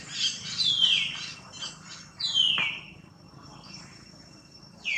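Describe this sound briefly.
Wild birds calling: repeated short whistled notes that slide downward, amid busy chirping, over a faint steady high insect whine.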